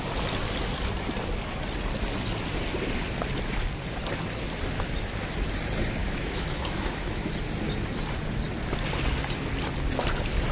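Sea water lapping and washing against a rocky shoreline in small waves, with wind rumbling on the microphone.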